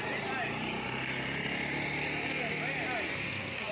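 Motor scooter engine running as it passes close by, fading out about three and a half seconds in.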